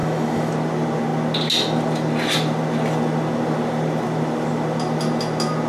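Two sharp clinks about a second apart, then from about five seconds in a quick run of small clicks as the twist-off cap of a 40-ounce glass malt liquor bottle is turned and its seal ring breaks, over a steady low hum.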